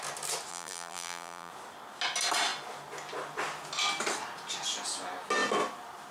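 Knife tapping on a wooden cutting board while chopping cabbage, then a metal pot knocking and clanking as it is handled and set down, with three sharp knocks about a second and a half apart.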